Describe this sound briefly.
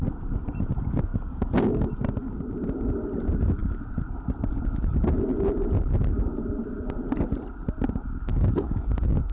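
Muffled underwater noise heard through a submerged camera: a low, uneven rumble of moving water, with scattered sharp clicks.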